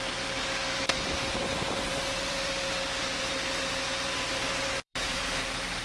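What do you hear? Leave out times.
The T5 trailer-mounted machine and its tractor running together, a loud, steady engine-and-machinery noise.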